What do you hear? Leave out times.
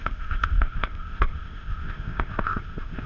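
Mountain bike riding down a rocky slickrock trail: wind rumbling on the bike-mounted camera's microphone, with the bike rattling and clicking over the rock.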